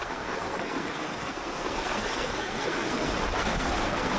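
Seawater washing and lapping, with wind buffeting the microphone in low gusts that grow stronger near the end.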